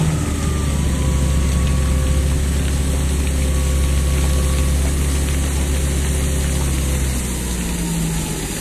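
Diesel engine of a truck-mounted concrete boom pump running steadily with a low hum. Its note shifts down and gets slightly quieter around seven seconds in.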